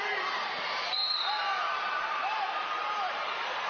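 Arena crowd of spectators calling and shouting over one another, with a brief high-pitched tone about a second in.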